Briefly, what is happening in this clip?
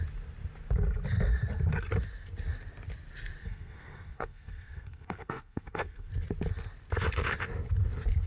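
Irregular footsteps of riding boots scuffing and crunching over rock and dry leaves on a steep climb, with the dirt bike's engine silent.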